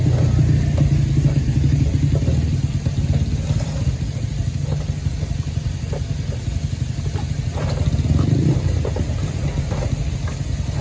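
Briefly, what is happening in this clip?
A motor vehicle engine running close by.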